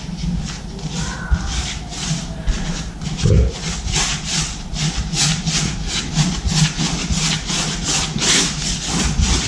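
Bristles of a Zibra 1-inch square polyester paint brush rubbing back and forth on a wall, spreading wet paint in quick repeated strokes, about three a second. A single dull thump about three and a half seconds in.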